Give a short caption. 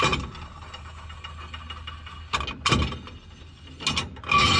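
Bungee installation tool being worked and spun off an aircraft landing-gear bungee fitting: irregular mechanical clicks and knocks.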